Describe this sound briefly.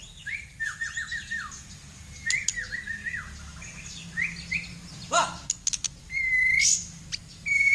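Black-tailed white-rumped shama (murai batu) singing.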